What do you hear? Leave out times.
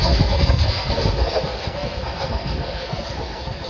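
Rear of a freight train of rail tank wagons rolling past on the track, the wheels rumbling and clicking.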